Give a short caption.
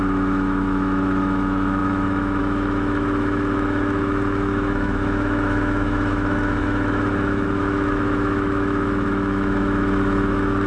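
Powered parachute's engine and pusher propeller running steadily in cruising flight, a loud even drone.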